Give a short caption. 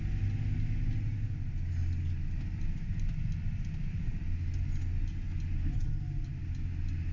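Diesel farm tractor engine running, heard from inside the cab as a deep steady drone.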